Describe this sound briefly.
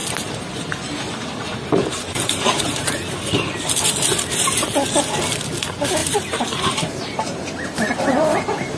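Chickens clucking, with scattered sharp knocks and leaf rustling as tomatoes are pulled off the plants and dropped into a plastic tub.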